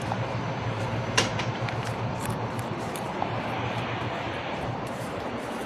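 Steady background hiss with a low hum and an occasional faint click, the clearest about a second in.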